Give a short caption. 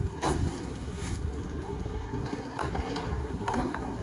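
Hockey stick blade and puck clacking and scraping on a plastic shooting pad in sharp, irregular clicks, over a steady low background rumble.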